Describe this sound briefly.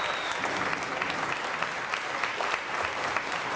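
Audience applauding with steady, dense clapping.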